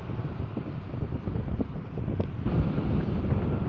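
Wind buffeting the microphone over a steady low rumble of outdoor traffic, with a slight change in the background about two and a half seconds in where the recording cuts.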